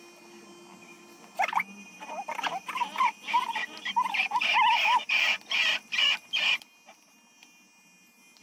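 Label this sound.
dog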